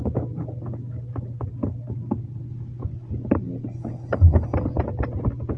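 Plastic spoon stirring purple glue and freshly added activator in a plastic cup: an irregular run of small clicks and taps, several a second, as the slime starts to activate.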